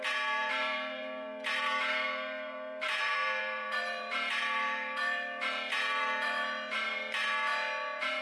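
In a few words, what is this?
church bell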